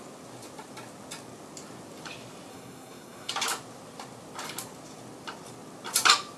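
Scattered light clicks and taps at irregular intervals, with a couple of slightly louder, longer scraping strokes about halfway through and near the end.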